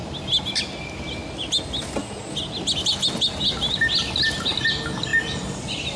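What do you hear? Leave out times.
Wild birds chirping and calling at a feeder: many short, sharp chirps scattered throughout, with several rapid trilled runs of notes.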